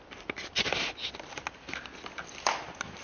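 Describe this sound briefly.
Footsteps and the rustle of debris as people move over a littered carpeted floor.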